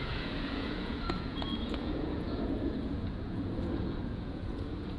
Fuxing Rd., Jinhu Township - next to the station
next to the station, Aircraft flying through, Traffic Sound
金門縣 (Kinmen), 福建省, Mainland - Taiwan Border, 4 November, 17:00